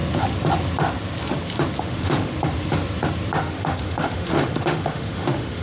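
A wooden spoon stirring yogurt into cooked scrambled eggs and vegetables in a nonstick frying pan: a quick, uneven run of knocks and scrapes against the pan, about three or four a second.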